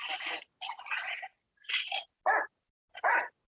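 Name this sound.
dog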